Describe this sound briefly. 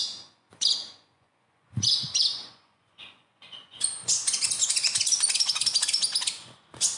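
Male Van Hasselt's sunbird (kolibri ninja) giving its besetan, a high-pitched twittering call.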